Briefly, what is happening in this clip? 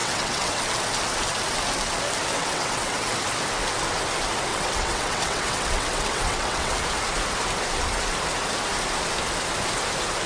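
Steady rain falling, an even hiss of drops on a surface, with a few faint low rumbles now and then.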